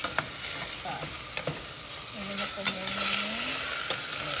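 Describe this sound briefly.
Raw pork pieces sizzling as they sear in a stainless steel pot, stirred with a wooden spoon that clicks and scrapes against the pot now and then.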